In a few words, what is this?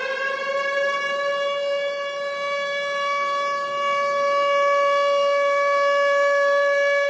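siren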